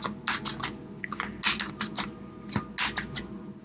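Hands shuffling a deck of oracle cards: a run of irregular crisp snaps and rasps as the cards slide and riffle against each other.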